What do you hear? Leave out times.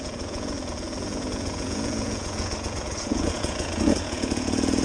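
Dirt bike engines running and revving on a steep climb, the pitch rising and falling as the throttle is worked.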